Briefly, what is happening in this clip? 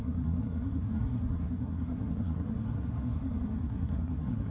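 ATV engine running steadily at low revs as the quad creeps through muddy water.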